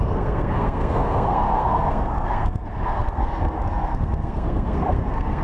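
Steady rushing of wind and road noise on a chest-mounted GoPro Hero 3 while riding a bicycle at speed, with a brief dip about three seconds in.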